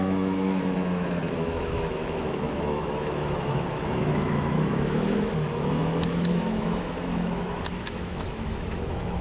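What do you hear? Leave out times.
A motor vehicle's engine passing on the road.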